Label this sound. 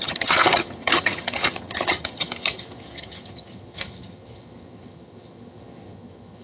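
foil wrapper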